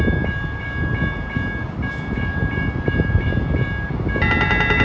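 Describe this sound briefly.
MAX light-rail train arriving at the platform.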